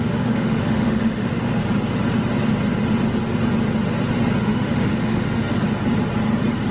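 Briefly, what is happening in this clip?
Steady, loud machine drone from a running kitchen appliance motor at the cooktop, like an engine idling.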